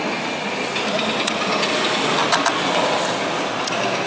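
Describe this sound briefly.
Steady background noise of a large indoor exhibition hall, with a few sharp clicks or knocks.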